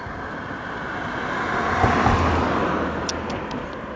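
A car passing by on the road: its tyre and engine noise swells, is loudest two to three seconds in, then fades away. A few light clicks near the end.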